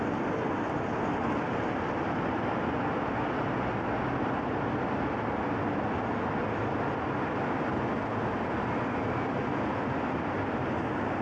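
Steady outdoor city background noise: an even, unbroken rumble and hiss with no distinct events.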